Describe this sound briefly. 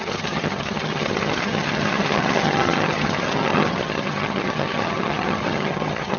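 Castillo fireworks tower burning: its spark fountains give a steady loud hiss and crackle.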